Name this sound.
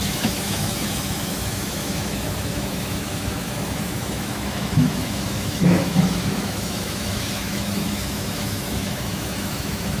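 steam wand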